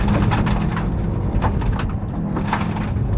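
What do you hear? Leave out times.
Subaru Impreza rally car's turbocharged flat-four engine pulling hard, its note rising and dropping back again and again through gear changes, heard from inside the cabin. Gravel and stones crackle and clatter continuously against the underbody and wheel arches.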